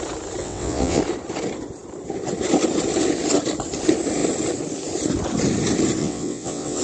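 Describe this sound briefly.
Snowboard sliding over snow.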